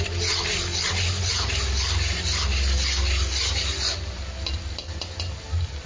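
Metal spatula scraping round an iron kadai in quick strokes, about three a second, stirring minced garlic and ginger frying in oil. The scraping stops about two-thirds of the way through, leaving the oil sizzling with a few light clicks.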